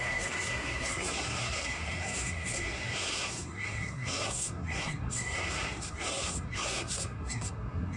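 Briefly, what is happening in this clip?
Traxxas TRX-4M mini crawler stuck and binding under a rock lip.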